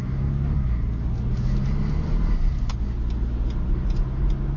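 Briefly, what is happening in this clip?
Mitsubishi ASX II's 1.3-litre four-cylinder petrol engine driving at low city speeds, heard from inside the cabin over road rumble, its note rising and falling as the car pulls away and changes gear.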